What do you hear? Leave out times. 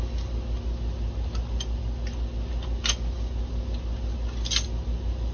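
Scattered small metallic clicks and taps as a screwdriver and tweezers work a small screw out of a projector's metal chassis, over a steady low hum.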